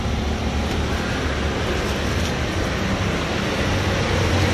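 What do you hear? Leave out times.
Street traffic with motor scooters passing on the road.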